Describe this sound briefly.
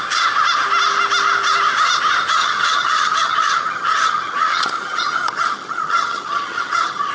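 A large flock of crows cawing, many calls overlapping into a dense, continuous din.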